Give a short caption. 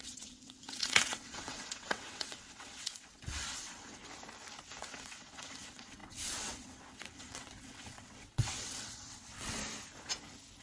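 A block of gym chalk soaked in blue laundry detergent and fabric softener being squeezed and crushed by hand: sharp cracks as the block breaks.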